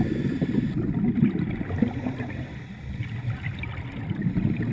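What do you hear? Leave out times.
Scuba divers breathing through regulators underwater.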